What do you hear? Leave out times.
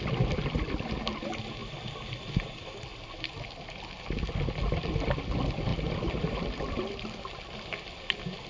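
Underwater ambience through a camera's waterproof housing.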